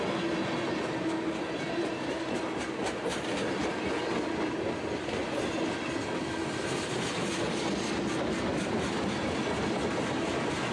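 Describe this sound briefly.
Covered hoppers and tank cars of a freight train rolling past at close range: a steady, loud rumble of steel wheels on the rails with a clickety-clack of the wheel trucks.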